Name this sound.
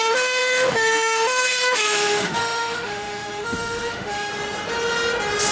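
air horn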